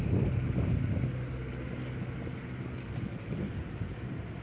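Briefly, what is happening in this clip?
Car engine hum and tyre noise of a vehicle driving along a street, steady with small swells, and some wind on the microphone.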